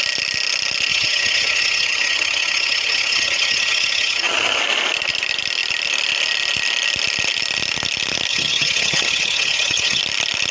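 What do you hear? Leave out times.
Bench grinder running while the steel knife of an overlock machine is pressed against the wheel, grinding the worn edge back.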